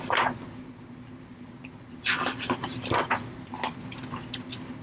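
Pages of a picture book rustling and softly clicking as they are opened and turned: one short rustle at the start, then a run of small irregular rustles and clicks through the middle.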